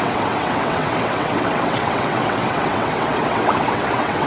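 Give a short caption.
Rainwater runoff streaming steadily over pavement and grass during a flash-flood downpour.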